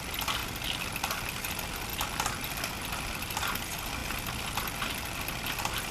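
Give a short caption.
Pathescope Baby hand-crank 9.5 mm film projector running, its mechanism giving a steady stream of fast clicks as the film is cranked through the gate.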